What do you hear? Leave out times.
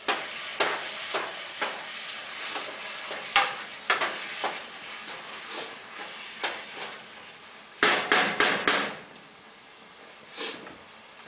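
A spoon stirring chili in an enamel-coated pot, clicking and knocking against the pot's sides and bottom at an irregular pace.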